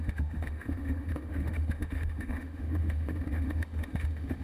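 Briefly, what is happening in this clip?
A mountain bike rolling fast over a dirt trail, heard from a camera mounted by the front wheel. There is a loud, steady rumble of tyre and wind noise with a constant clatter of small jolts and rattles.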